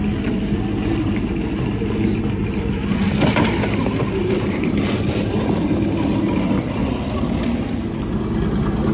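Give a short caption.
Electric motors and gearboxes of RC rock-crawler trucks whining steadily as they crawl over tree roots and a log.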